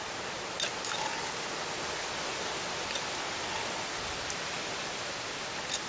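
A metal spoon clinking lightly against a small ceramic bowl and a wooden mortar a few times as dipping sauce is spooned out, over a steady background hiss. The sharpest clink comes about half a second in.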